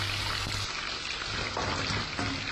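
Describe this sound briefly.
Chicken pieces deep-frying in hot oil in an iron kadai, giving a steady sizzle, with a low hum under it for most of the time.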